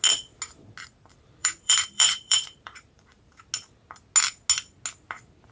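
Metal spoon clinking and scraping against a small ceramic dish while stirring, in irregular groups of sharp, ringing clicks with short pauses between.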